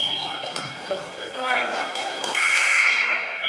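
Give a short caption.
Basketball game in a gym with an echo: several short, high squeaks of sneakers on the hardwood court, the ball bouncing and people's voices.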